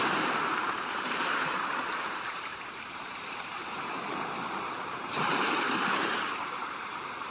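Rushing, swishing water over a steady soft hiss, swelling up twice: at the start and again about five and a half seconds in.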